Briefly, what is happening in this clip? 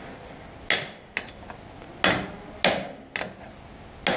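Hammer striking a steel drift bar held against a tapered roller wheel bearing, driving the bearing onto the Ursus tractor's front axle stub. About a dozen sharp metallic blows come at an uneven pace, some in quick pairs, each with a brief ring.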